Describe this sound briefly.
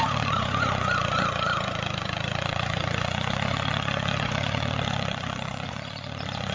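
An engine idling steadily.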